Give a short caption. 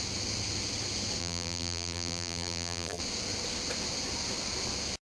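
Steady background hiss with a low hum: room tone and recording noise.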